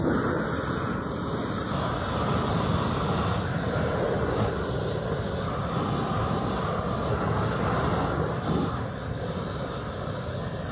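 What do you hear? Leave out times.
Hose-fed propane torch running with a steady hiss of flame as it chars the faces of lumber boards.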